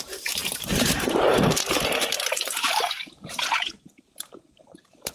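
Grass and weeds rustling and crunching as they are pushed through along a ditch bank, a dense crackle for about three seconds. It then dies down to scattered small clicks, with one sharp tick near the end.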